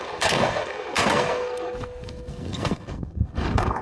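Gunshots: two shots from an AR-15 rifle about three-quarters of a second apart, then, after a transition from rifle to handgun, two pistol shots near the end. Each shot has a fading echo, and a faint steady ring follows the second shot.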